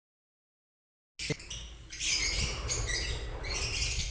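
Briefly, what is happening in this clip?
Lovebirds in a colony aviary chirping continuously in dense, high-pitched chatter.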